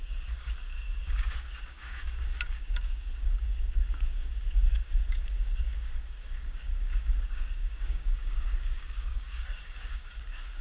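Wind rumbling on the microphone of a skier's body-worn camera while skiing downhill, over the steady hiss and scrape of skis sliding on groomed snow, with a few sharp clicks.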